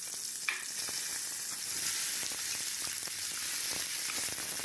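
Onion slices frying in melted butter in an aluminium pan, sizzling steadily while being stirred with a wooden spoon. One short sharp knock under a second in.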